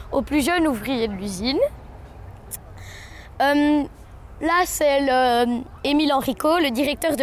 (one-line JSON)
{"title": "Court-St.-Étienne, Belgique - The monument", "date": "2015-05-24 16:50:00", "description": "On this place, there's a monument. A eight years child is explaining what is this monument. It's quite difficult for her.", "latitude": "50.65", "longitude": "4.57", "altitude": "61", "timezone": "Europe/Brussels"}